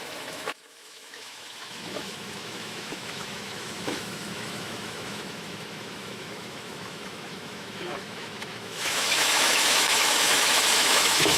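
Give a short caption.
Battered walleye pieces deep-frying in hot oil in a stovetop fryer basket: a steady sizzling hiss.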